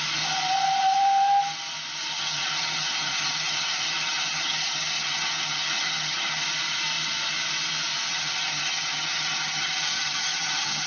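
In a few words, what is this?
steam locomotive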